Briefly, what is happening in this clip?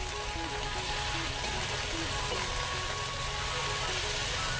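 Raw pork pieces sizzling in a hot wok as they are stir-fried, with a steady frying hiss and a metal spatula scraping and clinking against the wok at irregular moments.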